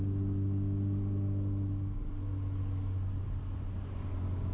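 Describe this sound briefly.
Hyundai Veloster Turbo's turbocharged 1.6-litre four-cylinder with a catless downpipe, running at a steady engine speed while cruising, heard from inside the car with the windows down.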